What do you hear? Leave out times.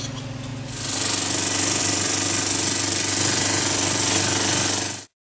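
A few clicks and knocks from bar clamps being handled.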